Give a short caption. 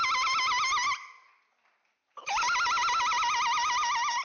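Woman ululating.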